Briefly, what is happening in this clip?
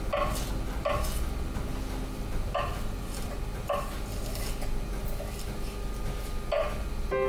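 Kitchen knife chopping basil leaves on a wooden cutting board: about seven sharp, irregularly spaced taps of the blade on the board.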